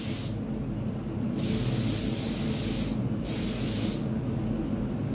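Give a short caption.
Gravity-feed paint spray gun hissing as compressed air atomises paint onto a car bumper.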